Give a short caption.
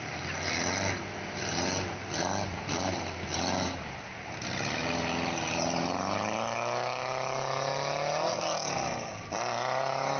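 Small 4x4 jeep engine revving under load as it drives through river water.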